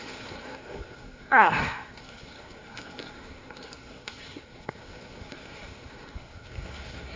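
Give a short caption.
Sea water washing and lapping over shoreline rocks, a steady low wash.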